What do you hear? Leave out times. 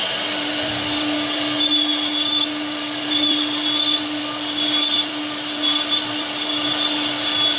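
CNC router spindle carving a relief pattern into a wooden panel: a steady pitched whine over noisy cutting.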